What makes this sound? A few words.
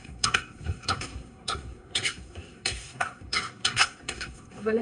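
spoon in pan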